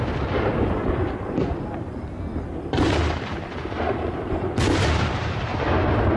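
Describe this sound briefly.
Aerial firework shells bursting overhead.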